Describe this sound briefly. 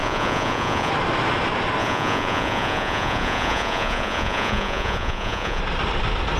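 Fire department aerial ladder truck's diesel engine running as it pulls out and drives slowly past close by.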